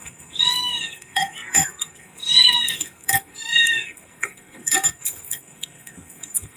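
A cat meowing three times, each call rising and falling, with sharp clinks of a metal fork and spoon against a ceramic bowl between the calls, the loudest clink about one and a half seconds in.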